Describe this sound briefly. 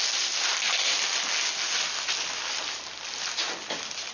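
Plastic shrink-wrap being torn and peeled off a cardboard book box and crumpled, in irregular bursts of crinkling and crackling with a few sharp clicks from handling.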